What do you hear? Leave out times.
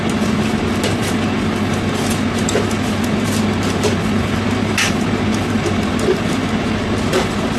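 Tefal air fryer running: a steady fan-motor hum, with a few scattered short clicks and ticks.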